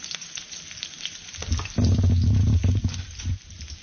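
Garlic, ginger and red onions sizzling in hot oil in a wok, with a steady fine crackle. About two seconds in, a loud low rumble lasts for well over a second.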